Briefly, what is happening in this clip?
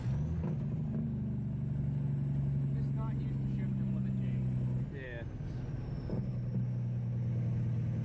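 1977 Peterbilt 359's diesel engine heard from inside the cab, running steadily under load.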